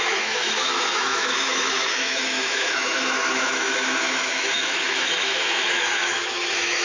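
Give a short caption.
Corded electric angle grinder cutting into a block of white stone: loud, steady grinding that holds throughout.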